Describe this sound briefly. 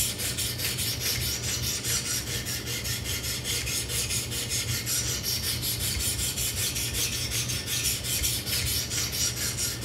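Wicked Edge sharpener's 600-grit abrasive paddles stroked quickly and steadily along both sides of a clamped knife blade: an even, rasping scrape of steel on abrasive.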